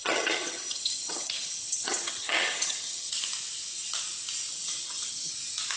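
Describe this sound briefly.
A metal utensil clinking and scraping against a cooking pan over a steady frying sizzle.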